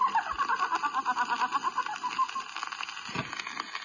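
A woman singer's rapid, high-pitched giggling laugh closing a 1928 novelty record: a quick run of short laugh pulses that trails off and fades.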